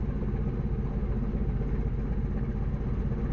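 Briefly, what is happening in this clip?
Loud, steady drone of engine and deck machinery aboard a longline fishing boat.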